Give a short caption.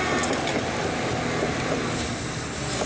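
Hyundai R300LC crawler excavator's diesel engine running steadily, with a few sharp metallic clicks.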